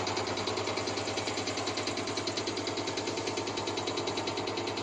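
Caterpillar HEUI diesel injector firing repeatedly on a test bench: a rapid, regular clicking over a steady hum, while the actuating oil pressure is raised toward 12 MPa.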